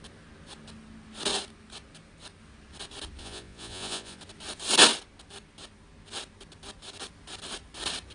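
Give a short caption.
Spirit box radio sweep played through an ANC-Mini noise canceller.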